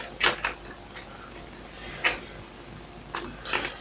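A few light, sharp clicks and taps as buckshot pellets and a small dish are handled on a workbench, spread over about four seconds.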